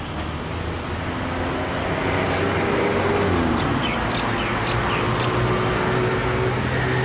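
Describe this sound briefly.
Road traffic: vehicle engines running steadily.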